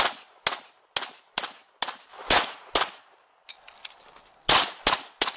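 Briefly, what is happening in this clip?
Semi-automatic pistol fired in quick succession.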